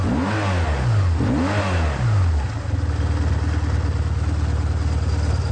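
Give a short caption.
BMW R1150R's air-cooled boxer twin idling steadily.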